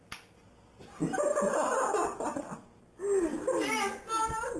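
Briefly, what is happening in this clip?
A few people laughing.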